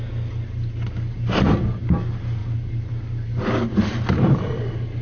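Heavy cast compressor cylinder head being turned over on a metal workbench: a few scrapes and knocks, with one sharp clunk about four seconds in as it is set down.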